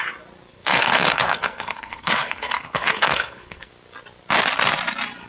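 Camera shutters firing in rapid bursts, three bursts of quick clicks in a few seconds.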